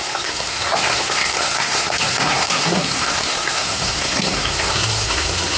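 Slices of green plantain deep-frying in hot oil in a metal pot: a steady, dense crackling sizzle, with a few sharp clicks of a utensil against the pot as the slices are stirred. The slices are still frying hard, not yet golden.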